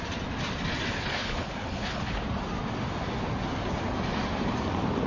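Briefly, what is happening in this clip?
City street traffic on a cobbled street with tram tracks: a heavy, steady low rumble of traffic.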